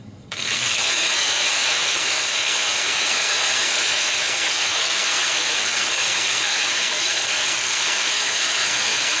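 Corded jigsaw rated at 2.2 amps switched on about half a second in, then running steadily with no load at full speed, a high steady whine over the motor and blade noise. It runs off a 300-watt pure sine wave portable power station, drawing about 70 to 80 watts.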